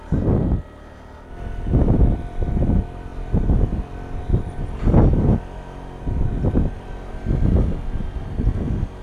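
Wind buffeting the helmet-mounted camera's microphone in irregular gusts while riding, over a faint steady engine drone from the scooter that is towing the motorcycle.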